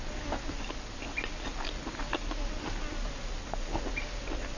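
A high-pitched insect chorus shrilling steadily, pulsing on and off about once a second, with scattered small clicks and ticks.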